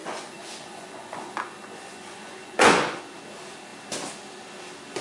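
A single sharp knock about halfway through, with a few lighter clicks and knocks around it, over quiet room tone.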